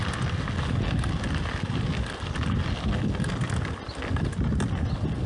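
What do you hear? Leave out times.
Mountain bike being ridden over a dirt track: tyres crunching on the loose surface with a constant scatter of small clicks and rattles from the bike, and repeated low rumbles of wind on the microphone.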